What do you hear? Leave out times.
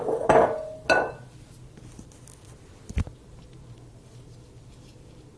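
A bowl and metal kitchen utensils clattering as they are set down.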